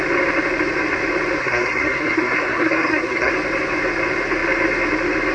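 Steady hiss of 80-metre band noise from an Icom HF transceiver's speaker, filling the narrow single-sideband receive passband between transmissions. It jumps up suddenly as the previous station stops talking, as the receiver's gain recovers.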